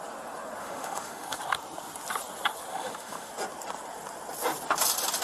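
Steady outdoor background noise with a few light clicks, and a short burst of rustling near the end.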